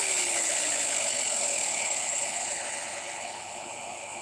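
A 450 W electric jigsaw winding down after being switched off, its whine falling steadily in pitch over about three seconds. Underneath, the induction motor and generator set keeps running with a steady hum and high whine.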